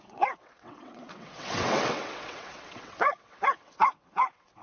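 A wire-haired Jack Russell terrier barks at the incoming waves: two sharp barks, then a run of four quick barks about three seconds in. Between them comes a rushing swell of noise.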